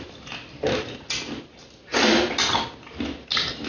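Close-up eating sounds of a person eating rice and chicken curry by hand: wet chewing and mouth smacking with squelches of the hand in the curry, in a handful of irregular bursts, the loudest a little past the middle.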